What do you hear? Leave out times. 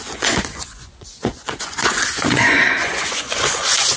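Paper and envelopes being handled.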